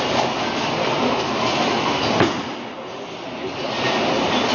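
Bowling alley noise: a bowling ball rolling down the lane with a steady rumble, with a sharp knock about two and a half seconds in.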